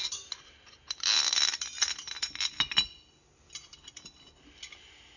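Metal heater parts clinking and knocking together as they are handled: a rusty steel cover plate and its bolts and threaded rod. The clinks come in clusters in the first half, thickest about one and a half seconds in, then only a few light ticks.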